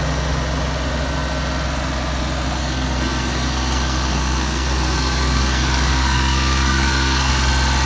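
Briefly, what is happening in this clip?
A 1992 Suzuki Carry kei dump truck's 657 cc F6A engine.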